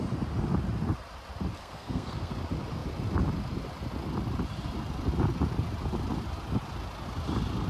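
Wind buffeting the microphone: a gusty low rumble that swells and drops irregularly.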